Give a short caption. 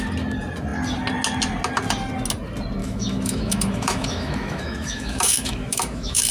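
Socket ratchet wrench working the bolt that holds the ABS sensor on a scooter's rear wheel, to remove the sensor.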